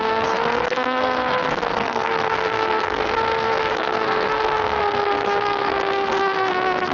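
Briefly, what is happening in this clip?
Mini quadcopter's Suppo brushless motors and propellers whining in flight, the pitch rising and falling gently with throttle over a steady hiss.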